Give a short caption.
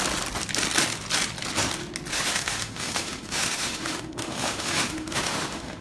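Clear plastic Lego parts bags crinkling and rustling in irregular bursts as they are handled, picked up and set down on a table.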